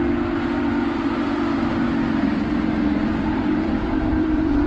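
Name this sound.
outboard motor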